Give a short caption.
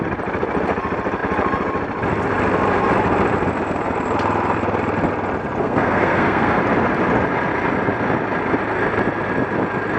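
KTM 640 Adventure's single-cylinder engine running steadily at low speed on a rough rocky track, under a steady rushing noise.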